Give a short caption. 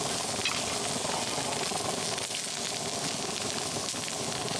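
Thick beef steaks sizzling steadily on a hot steel checker-plate griddle over a pellet stove, with a steady hum underneath.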